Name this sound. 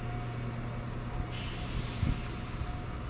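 vehicle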